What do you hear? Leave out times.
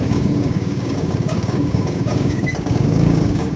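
Small go-kart engine running under way over rough dirt.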